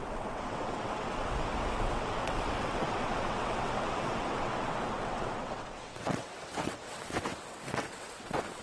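Footsteps crunching in snow, about two steps a second, beginning about six seconds in, after a steady rushing noise that fades out.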